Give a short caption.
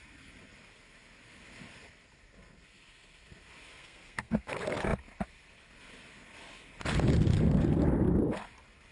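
Sea waves splashing and breaking against a lava-rock shoreline where molten lava pours into the ocean, with scattered sharp cracks and pops.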